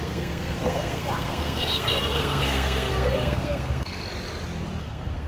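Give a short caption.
Road traffic on a two-lane road: motor vehicles run past over a steady low rumble.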